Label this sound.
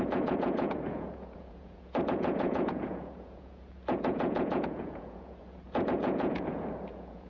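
submachine gun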